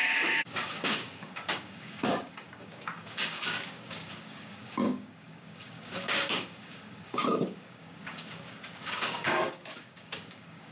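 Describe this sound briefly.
Cross-cut log saw running with a steady high whine while wood knocks against it.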